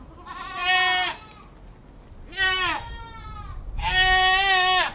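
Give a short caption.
Goat bleating repeatedly.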